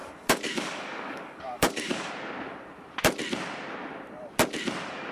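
Rifle fired from the shoulder in single shots, four sharp reports about a second and a half apart, each trailing off in a long echo across the range.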